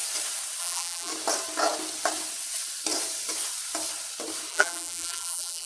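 A steel spoon scrapes and stirs minced mutton and chopped beetroot around an iron kadai over a steady oil sizzle. The scraping strokes come about twice a second and stop about five seconds in, leaving the sizzle on its own.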